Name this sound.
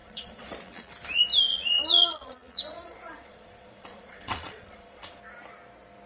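flycatcher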